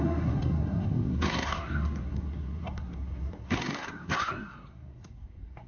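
Impact wrench on a front wheel's lug nuts: running steadily for about two seconds, then short trigger bursts about one and a half, three and a half and four and a half seconds in, each winding down in pitch after release.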